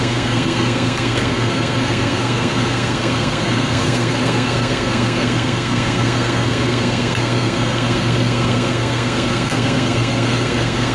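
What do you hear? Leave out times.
Steady electric hum with an even hiss, like a fan or kitchen appliance motor running.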